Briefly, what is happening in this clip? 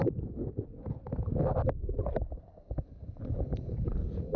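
Steady low rumble of wind on the camera microphone, with water sloshing and splashing against shoreline rocks as a caught fish is grabbed from the water by hand.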